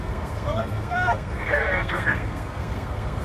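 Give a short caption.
Steady low rumble from the boats' engines.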